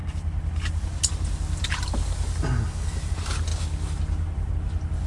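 Steady low motor hum, like an engine running, with several light clicks and taps of handling.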